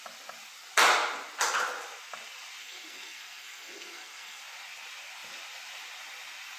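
Ground beef frying in a pan on a gas burner, with a steady sizzle throughout. About half a second in come two sharp, loud bursts of noise half a second apart, each fading quickly, as ham slices are laid into the pan.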